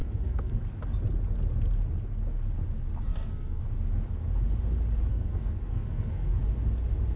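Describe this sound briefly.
A car driving slowly on a city street, heard from inside the cabin: a steady low rumble of engine and tyre noise.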